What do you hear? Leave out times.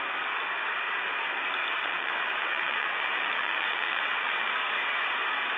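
A steady, loud hiss like radio static, unchanging throughout, with no distinct events.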